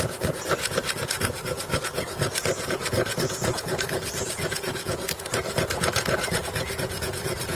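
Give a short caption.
A stone flake sawing back and forth across a deer antler, a continuous scraping rasp of quick short strokes as it cuts a groove to sever the antler.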